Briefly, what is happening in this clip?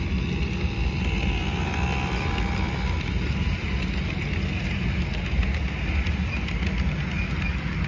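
Toy model train running on plastic track: a steady motor whir with the wheels clicking over the track as the freight cars pass.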